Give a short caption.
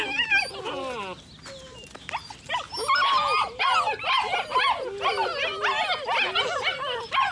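Young puppies whining and yelping in overlapping high-pitched cries.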